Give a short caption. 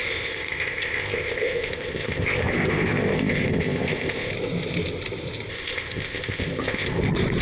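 Scuba diver breathing through a regulator underwater.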